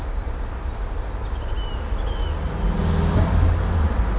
all the mornings of the ... - feb 28 2013 thu